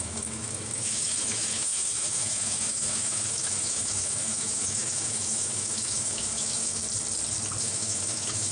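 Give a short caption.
Indian mackerel (bangda) shallow-frying in hot oil in a steel wok.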